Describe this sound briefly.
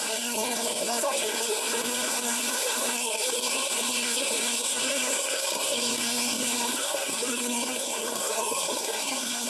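Steady machinery noise inside a ship's machinery space.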